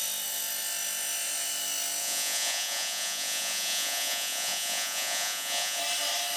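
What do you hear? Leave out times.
Electric table saw running and cutting through a white wooden board.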